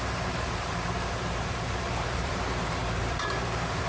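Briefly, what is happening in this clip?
Steady whoosh and hum of a custom-built exhaust vent hood fan over an outdoor grill kitchen.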